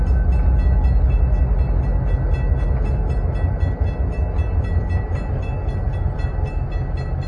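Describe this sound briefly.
EMD GP38 diesel-electric locomotive.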